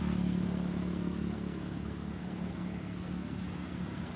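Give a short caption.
Steady hum of an engine running, with an even hiss behind it.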